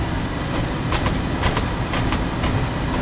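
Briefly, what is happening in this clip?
Motorhome cab noise while driving on a motorway: steady engine and road rumble.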